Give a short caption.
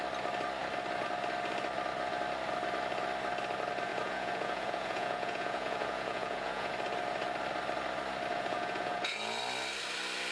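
Harbor Freight 800-watt portable generator's small 63cc two-stroke engine running steadily with a fairly high, even note, freshly started for the first time.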